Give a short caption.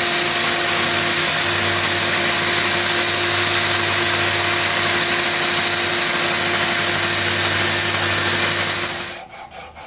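Electric belt sander running steadily as a small steel piece of an anvil is ground on its belt.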